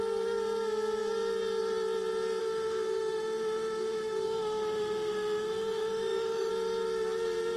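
The four small brushless motors and propellers of a 250-size FPV quadcopter (RCX 1804-2400KV motors) whining steadily, picked up close by the camera on the quad. The pitch dips briefly about four and a half seconds in and again near the end as the motors slow, then comes back up.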